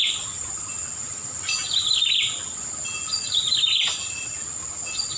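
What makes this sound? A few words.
bird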